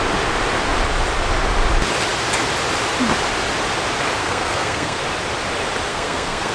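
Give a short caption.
Valley stream rushing steadily, with a few light clicks and knocks of camp gear being handled.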